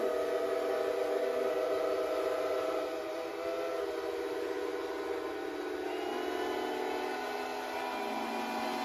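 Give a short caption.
Many steam traction engine whistles blowing at once in a dense chord of overlapping steady tones.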